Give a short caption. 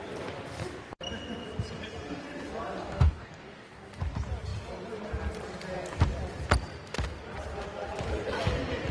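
Free sparring in a sports hall: scattered dull thuds of stepping feet and bodily contact on a wooden floor, with people talking in the background.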